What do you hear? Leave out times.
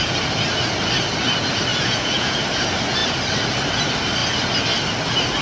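A large flock of gulls calling constantly, many squealing cries overlapping into one dense, unbroken high chorus, over a steady wash of water.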